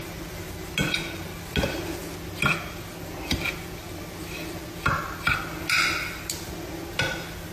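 Metal spoon clinking and scraping against a ceramic plate while stirring ground herbal powder, about ten light clicks at an irregular pace.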